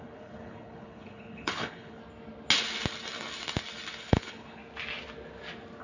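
Stick (arc) welding on the steel frame of a sliding gate: the arc strikes with a sudden crackling hiss and sharp pops for about two seconds, starting a little under two and a half seconds in, after a short crackle about one and a half seconds in.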